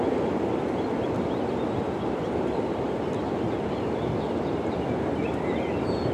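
Steady low rushing outdoor noise that eases slightly in the first second, with a few bird chirps near the end.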